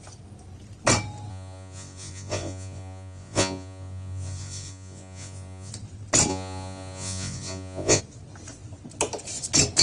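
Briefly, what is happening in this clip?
Irregular light metallic clicks and taps as a Honda Rancher 350 ATV cylinder is worked by hand down the studs and over the piston and rings, knocking against the studs while it is straightened.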